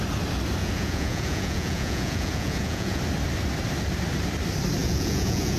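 River rapids rushing over rocks: a steady, loud wash of whitewater, heaviest low down, with a brighter hiss joining about four and a half seconds in.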